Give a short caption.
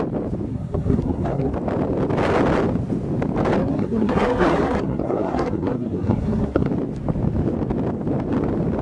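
Wind buffeting the microphone: a loud, continuous rumble that swells and eases with the gusts.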